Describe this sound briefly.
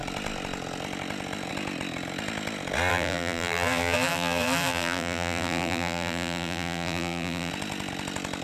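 Gasoline chainsaw idling and being revved up again and again as it cuts into the base of a standing dead tree, each rev rising and falling in pitch.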